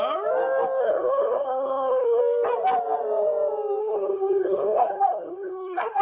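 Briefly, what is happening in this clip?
A German shepherd-type dog and two people howling together like wolves: several long, overlapping howls that waver and slowly fall in pitch.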